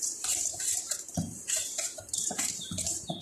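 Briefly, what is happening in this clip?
Wire balloon whisk beating cake batter in a stainless steel bowl, its wires scraping and clicking against the metal in quick, rhythmic strokes.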